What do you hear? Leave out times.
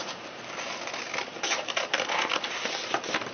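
Scissors cutting through a sheet of paper.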